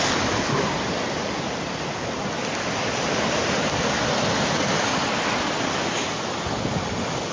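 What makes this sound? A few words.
ocean waves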